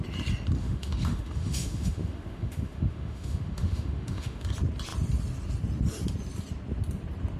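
Steel spoon scraping and clicking against the inside of a plastic bowl while scooping out yogurt, in irregular short scrapes and taps.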